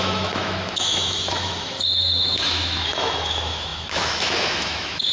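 A child's footsteps and landings on an indoor badminton court during a footwork drill: sharp thumps about a second apart, with high-pitched tones coming and going between them, over a steady low hum.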